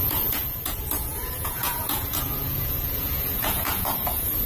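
Hard plastic clicks from a toy assault rifle being handled, about ten sharp clicks in three quick groups.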